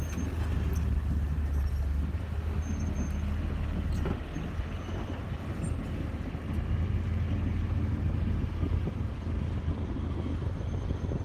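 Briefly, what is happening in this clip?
Loaded dump truck's diesel engine running steadily under heavy load, a deep drone, as the truck strains to drive its sunken rear wheels out of soft ground.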